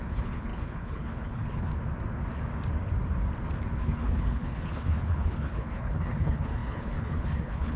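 Wind rumbling on the microphone beside the Danube's moving water, with a faint steady hum underneath.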